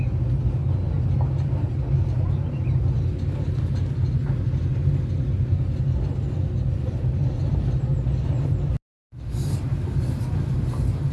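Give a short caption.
Steady low rumble and drone of a tourist train running along the track, heard from inside an open-windowed passenger carriage.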